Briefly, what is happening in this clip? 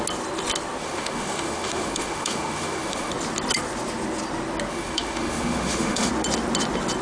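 Scattered sharp clicks and small taps of metal and wooden parts being handled, with a screwdriver working at the wooden handle on the cast-iron hand-crank wheel of a Willcox & Gibbs sewing machine. The clicks come irregularly.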